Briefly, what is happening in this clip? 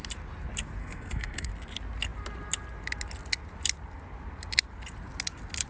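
Shell of a large cooked prawn cracking and crackling as it is peeled apart by hand, many small sharp clicks, over a steady low rumble.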